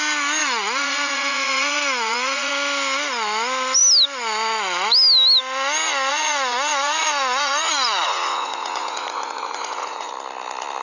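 Large two-stroke chainsaw cutting into a big log, its engine pitch dipping and recovering again and again as the chain bites into the wood. Two brief, very loud, high-pitched screeches come about four and five and a half seconds in. Near the end the engine pitch falls away and the sound turns to a rougher, noisier rattle.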